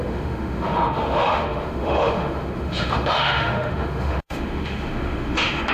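A person breathing audibly in short, soft breaths, six or seven over a few seconds, with a few faint ticks of steps on a rubble-strewn tiled floor.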